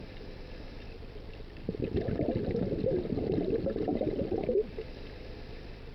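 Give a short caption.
Scuba regulator breathing heard underwater.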